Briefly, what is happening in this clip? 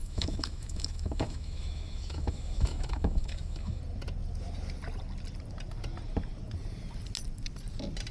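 Small clicks and light metallic rattling as a lure and its hook are handled and worked out of a largemouth bass's mouth.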